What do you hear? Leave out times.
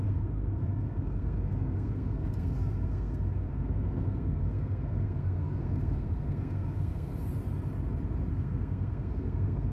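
Car being driven: steady low engine and road rumble.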